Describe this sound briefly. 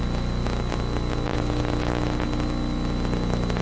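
Steady low electrical hum with a faint high-pitched whine, broken by irregular crackles and pops: the background noise of an old broadcast recording.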